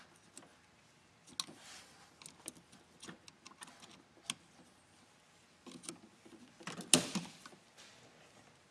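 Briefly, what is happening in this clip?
Plastic wiring-harness connectors being worked loose and unplugged by gloved hands: scattered clicks, small rattles and rustling.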